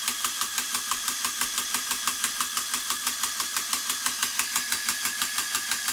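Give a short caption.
Drill motor on a 12-volt supply running steadily, spinning a sliding weight in an experimental centrifugal-drive cart. The weight knocks fast and evenly each time it goes round and hits its drop-off.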